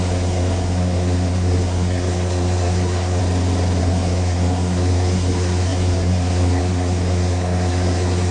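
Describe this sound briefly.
Single-engine piston light aircraft's engine and propeller heard inside the cabin: a loud, steady drone with a deep fixed pitch while the plane climbs after takeoff.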